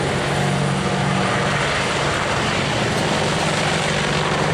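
AH-64D Apache attack helicopter flying past low: a steady drone of rotor and twin turboshaft engine noise over a constant low hum.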